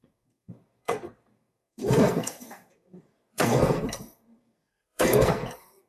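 Recoil pull-starter of an Arctic Cat Panther snowmobile's two-stroke twin yanked four times: one short tug, then three full pulls about a second and a half apart, each cranking the engine over briefly. It does not fire because the ignition key is off.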